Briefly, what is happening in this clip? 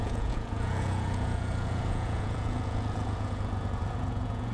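The 1955 NSU Max Special 250's 247cc single-cylinder air-cooled engine running as the motorcycle is ridden.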